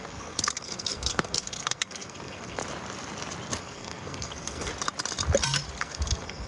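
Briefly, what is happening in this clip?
Steady heavy rain falling, with scattered close clicks and crackles of fishing gear being handled.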